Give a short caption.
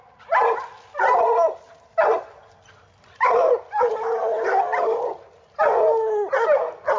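Several hounds barking and bawling together, a continuous overlapping chorus of baying at a tree where a cage trap hangs: treeing.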